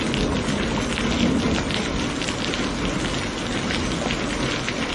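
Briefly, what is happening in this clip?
Steady rain falling.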